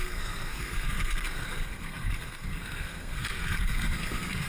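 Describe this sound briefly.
Mountain bike descending fast on a gravel and dirt singletrack: a continuous rumble of tyres on the trail mixed with wind on the microphone, broken by frequent knocks and rattles of the bike over bumps.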